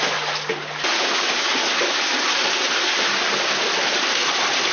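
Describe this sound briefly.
Liquid dye being poured from a pot into a large metal dye drum, splashing and trickling.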